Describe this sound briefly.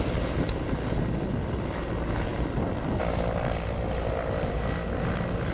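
Helicopter in flight: a steady rotor and engine drone whose tone swells and fades a few times as it passes back and forth.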